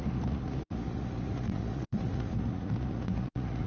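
Steady low electrical hum and room noise picked up by the recording microphone, cutting out completely for an instant three times, with a faint soft tap near the middle.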